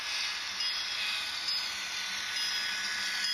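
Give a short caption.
HO scale model freight train rolling past, its wheels running on the track with a thin, steady whine, growing louder as the locomotives and autorack cars come close.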